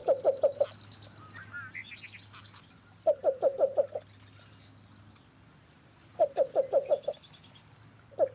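Male least bittern giving its soft cuckoo-like cooing call: four short series of about five or six low coos each, a couple of seconds apart.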